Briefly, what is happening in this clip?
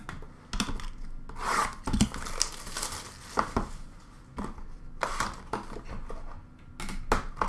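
A trading-card pack wrapper is torn open and crinkled in a run of irregular rips and rustles.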